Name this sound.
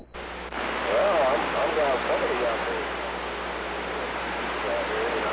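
CB radio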